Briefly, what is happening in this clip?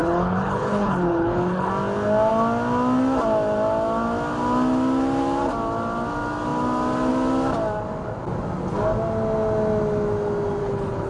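Ferrari 458 Spider's naturally aspirated V8, heard from inside the cabin.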